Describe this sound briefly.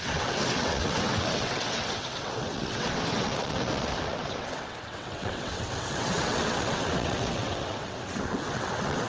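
Small sea waves breaking on a pebble beach and washing back over the stones.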